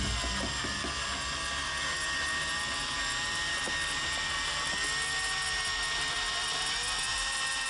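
Cordless drill spinning a mixing paddle through a cup of metallic epoxy: a steady whir whose pitch dips and recovers a couple of times as the speed changes.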